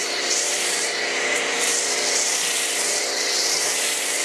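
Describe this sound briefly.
Electric pressure washer running steadily, a constant hum under the loud hiss of its foam cannon spraying snow foam onto a car.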